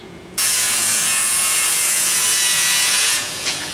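Power saw cutting through wood: a steady, loud cut that starts suddenly about half a second in and stops abruptly after about three seconds.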